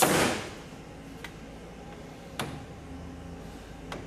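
Router carriage and hinge block on a door-hinge routing machine being slid and set along the index bar. A loud, short rush of sliding noise comes just after the start, then three light clicks spread about a second and a half apart.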